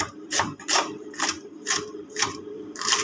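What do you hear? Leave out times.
Kitchen knife slicing onions on a wooden cutting board.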